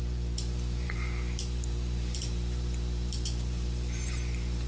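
Computer mouse clicking: a few light clicks, some in quick pairs like double-clicks, over a steady low hum.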